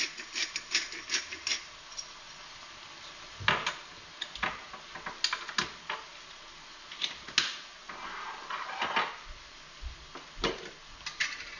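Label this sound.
pepper grinder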